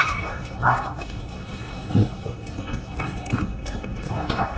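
An American Bully dog eating cooked meat from a bowl: chewing, smacking and snuffling, with scattered small clicks and a louder sound right at the start and another about a second in.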